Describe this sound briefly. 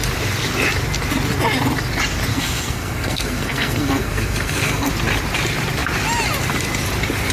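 A few short, high, squeaky macaque calls, one arching up and down late on, over a steady low hum and scattered small ticks.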